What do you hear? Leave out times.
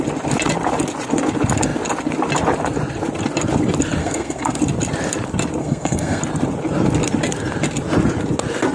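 Fat-tyre mountain bike ridden uphill over a rough dirt track: tyres rolling on dirt, with frequent clicks and rattles from the bike.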